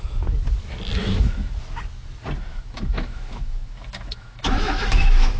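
1986 Mazda B2000's 2.0-litre carbureted inline-four being started: a few clicks and knocks, then the starter cranks about four and a half seconds in and the engine catches and settles into a steady low running hum at the very end.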